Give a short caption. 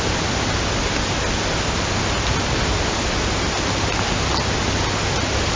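Steady, even hiss of background noise.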